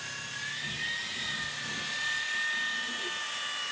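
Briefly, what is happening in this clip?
DeWalt variable-speed rotary polisher with a wool pad, running steadily with a high whine while compounding oxidized boat gel coat. The whine dips briefly in pitch a few times.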